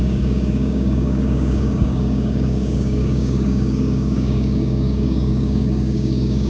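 A vehicle's engine running steadily with a low, even hum, heard from inside the vehicle with the window open. A single short knock about two seconds in.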